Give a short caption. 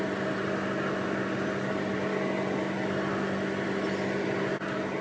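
Steady electrical hum with one strong low constant tone and a few fainter higher tones.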